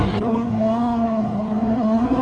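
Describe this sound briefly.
Superbike inline-four engines accelerating hard through the gears. The pitch climbs and drops back at each of several upshifts.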